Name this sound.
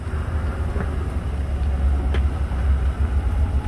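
boiling stew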